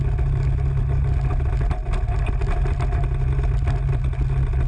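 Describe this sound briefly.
Engine of an off-road vehicle running steadily under way on a dirt road, loud and constant with a heavy low rumble and no pauses.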